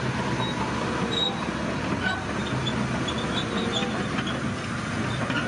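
Steady rumble of heavy diesel machinery: a dump truck tipping its load of sand with a crawler bulldozer working close by, with scattered light metallic clinks over the engine noise.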